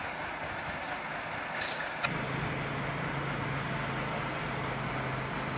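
Outdoor traffic noise with a motor vehicle's engine running. A sharp click comes about two seconds in, after which a steady low engine hum sets in.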